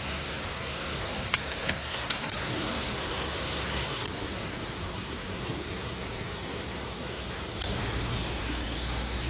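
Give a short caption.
Shrimp sizzling in oil on a hot stone slab over a wood fire: a steady frying hiss, broken by a few sharp pops.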